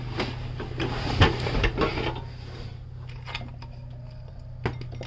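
Hands rummaging through a cardboard box of household objects: rustling with light knocks and clicks, busiest in the first half, then quieter, with a couple of sharp clicks near the end.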